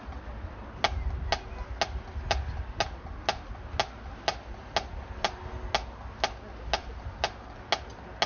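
Tempo count-off clicks setting the band's tempo: sharp, even ticks about two a second, over a low rumble of crowd and open air.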